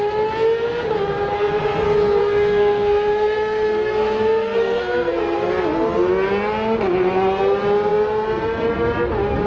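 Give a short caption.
Several racing motorcycle engines at high revs as the bikes pass on the track, their pitch climbing and dropping again and again as they change gear, with several engines overlapping.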